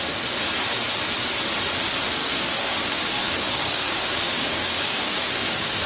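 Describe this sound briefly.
Ermayi Falls: water pouring off a rock ledge and splashing onto the rock below, a steady, unbroken rush of falling water.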